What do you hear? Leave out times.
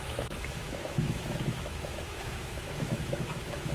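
Potato fries sizzling steadily in hot oil, with a few sharp pops and crackles.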